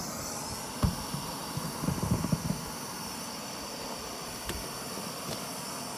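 MSR WindBurner canister stove's gas burner hissing steadily while heating a pot of water that is just starting to bubble. There is a sharp knock about half a second in, a few low bumps a second later, and a small click near the end.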